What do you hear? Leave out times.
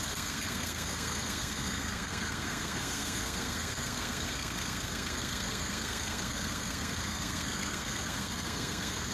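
Diesel tractor engine running steadily under load, driving a paddy thresher as bundles of rice straw are fed into its drum.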